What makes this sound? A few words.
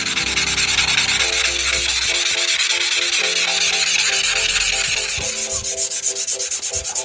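knife polishing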